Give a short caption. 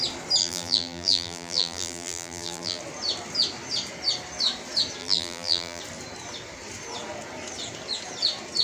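A bird chirping over and over.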